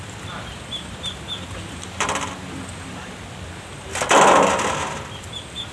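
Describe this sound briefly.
Puppies nosing at a large metal feeding pan on the ground.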